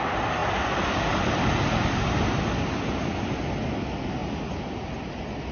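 Sea surf washing on the shore, a steady noisy wash, with wind rumbling on the microphone.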